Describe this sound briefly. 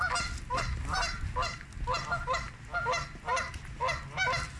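A flock of Canada geese honking over and over.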